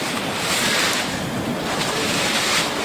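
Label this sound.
chainsaw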